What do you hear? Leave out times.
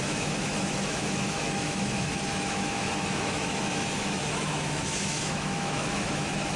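HOMAG Optimat BOF 211/30/K CNC woodworking machining centre running: a steady, loud machine drone with a whine over a dense hiss.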